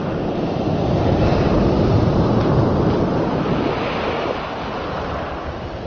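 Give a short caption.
Small waves breaking and washing up over a pebble beach.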